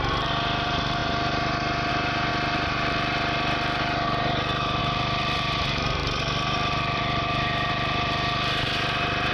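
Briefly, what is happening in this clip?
A 1995 John Deere 14SE walk-behind lawn mower's engine runs steadily on a strong low note.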